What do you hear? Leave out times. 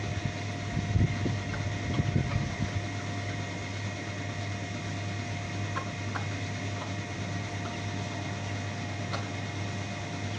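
Aseel hen and chicks foraging, with many short calls scattered throughout over a steady low hum.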